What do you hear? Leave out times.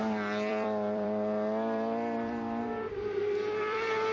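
Rally hillclimb cars driven hard through bends, one after another. The engines rev up repeatedly, and the pitch drops sharply at each gear change or lift. Light tyre squeal can be heard.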